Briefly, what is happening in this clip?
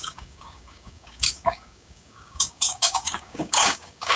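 Crunching and chewing Doritos tortilla chips dipped in cheese dip.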